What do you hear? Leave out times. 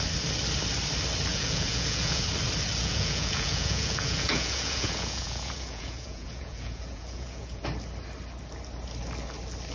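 Konjac (yam cake) pieces boiling hard in a pan of water: a steady bubbling rush.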